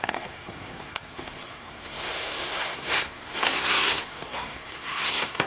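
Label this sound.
paper rustling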